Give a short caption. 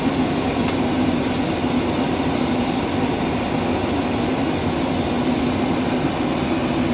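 Steady flight-deck noise of a Boeing 737 on approach: a constant rushing hum of airflow and engines with a steady low tone.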